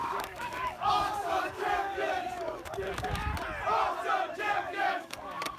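A team of football players shouting and cheering together in celebration of a championship win, many young men's voices overlapping.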